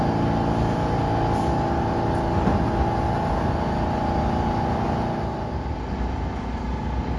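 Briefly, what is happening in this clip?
A subway train standing at the platform, its on-board equipment giving a steady hum of several fixed tones.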